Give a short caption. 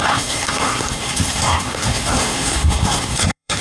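Dogs romping together in snow: scattered crunches and scuffles of paws on snow, with a few short low sounds from the play.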